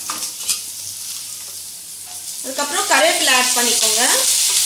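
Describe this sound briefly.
Coconut pieces and cumin frying in oil in a frying pan, stirred with a wooden spatula in separate scraping strokes.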